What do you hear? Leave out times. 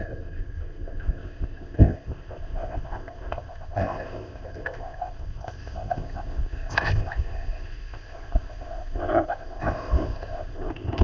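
Underwater sound picked up by a camera in its housing: a constant low water rumble with many knocks and scrapes as the breath-hold diver moves through the water.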